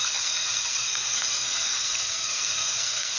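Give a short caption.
DeWalt cordless drill with a whisk attachment running steadily, whipping eggs and liquid to a froth in a metal mixing bowl.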